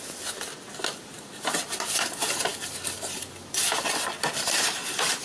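Paper rustling and light taps as loose cards and paper ephemera are handled and a journal page is turned, with a longer rustle about four seconds in.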